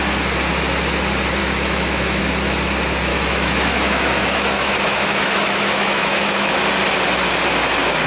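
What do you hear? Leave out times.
Spindle of a Mazak Quick Turn Nexus 350-II MSY CNC turning center spinning its three-jaw Kitagawa chuck.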